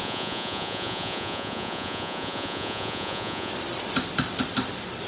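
Teriyaki-marinated striploin steaks frying in a pan of bubbling marinade and oil, a steady sizzle, with a quick run of sharp clicks about four seconds in.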